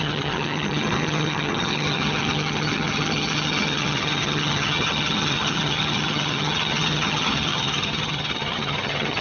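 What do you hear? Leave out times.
Pneumatic jackhammer, fed by a tractor-hitched air compressor, hammering rapidly and without a break on rock at the bottom of a hand-dug well.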